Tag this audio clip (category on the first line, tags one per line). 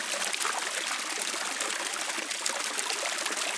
Soundscapes > Nature
river
waterstream
stream
creek